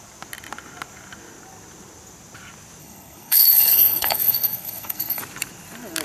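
A putted disc, a Magma Soft Tui putter, strikes the chains of a metal disc golf basket about three and a half seconds in: a sudden loud crash of chains that jangles and fades over about two seconds.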